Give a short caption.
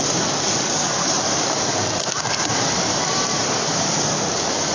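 Plastic sport-stacking cups clicking and clattering rapidly as they are stacked and unstacked, over the steady din of a hall where other tables are stacking too.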